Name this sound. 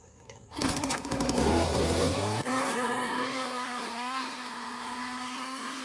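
string trimmer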